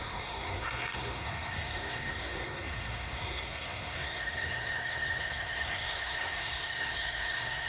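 Electric linear actuator running with a steady whine as it pushes the hinged steel arm of a motorized TV mount down toward full extension. Two quick clicks about a second in.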